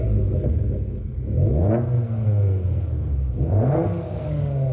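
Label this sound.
car exhaust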